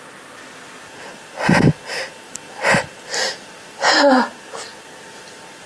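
A woman's stifled sneezes in a hay-fever fit: three short, muffled bursts about a second apart, starting about two seconds in, each followed by a quick breath. The last is partly voiced with a falling pitch.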